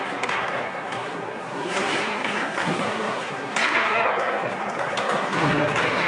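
Ice hockey play in a rink: skates scraping on the ice and sharp knocks of stick and puck, with a crack of a shot on goal about three and a half seconds in. Voices call out over the din.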